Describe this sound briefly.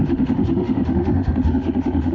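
Steady running noise of an O gauge model steam locomotive heard from a camera riding on its tender.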